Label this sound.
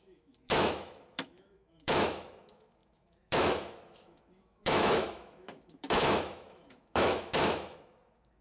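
pistol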